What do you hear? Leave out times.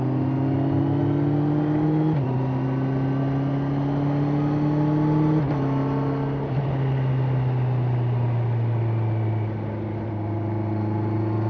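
Honda CB650R's inline-four engine and exhaust holding steady revs.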